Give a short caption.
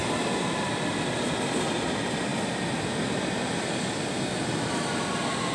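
London Underground train running into the station along the platform: steady rumble and rail noise.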